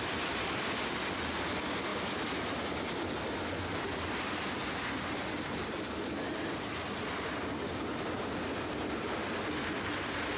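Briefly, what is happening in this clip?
Freight cars (tank cars and covered hoppers) of a Canadian National freight train passing close at speed: a steady, loud rumble and rattle of steel wheels on the rails.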